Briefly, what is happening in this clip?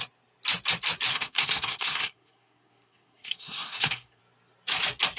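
1960s Smith Corona electric typewriter being typed on in quick bursts of rapid key strikes, with short pauses between the bursts.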